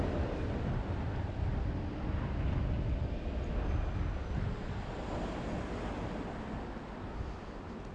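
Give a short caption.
Street traffic: cars running along the road, with wind noise on the microphone.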